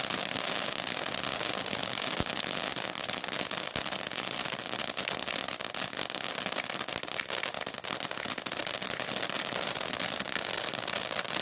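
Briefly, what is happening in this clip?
Crackling fountain firework burning steadily: a continuous hiss of sparks over dense, rapid crackling pops.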